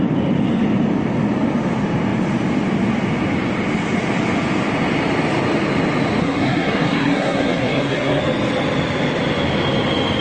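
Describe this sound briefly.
Algiers Metro train rumbling into an underground station, the rumble steady and loud.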